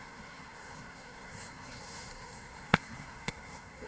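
Two sharp thumps of a football being struck, about half a second apart, roughly three seconds in, over a faint open-air background.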